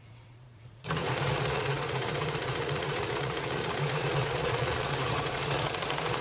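Overlocker (serger) starting about a second in and then running steadily at speed, with a fast, even stitching rhythm, as it overlocks the raw edge of a fabric panel to stop it fraying.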